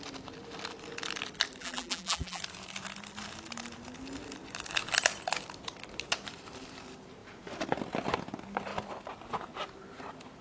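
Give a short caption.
Scissors snipping small rubber balloons over a glass bowl of slime: a string of small sharp clicks and crinkles.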